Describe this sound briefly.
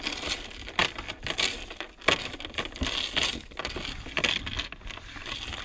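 An anchor line being hauled in by hand over a jet ski's side: rope rustling and scraping, stainless steel anchor chain clinking, and a few sharp knocks.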